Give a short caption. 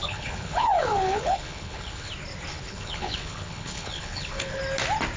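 Fowl calling in the background: faint high chirps throughout and two drawn-out calls that fall and rise in pitch.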